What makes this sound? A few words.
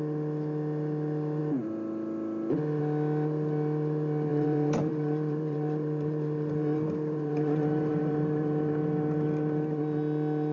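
excavator engine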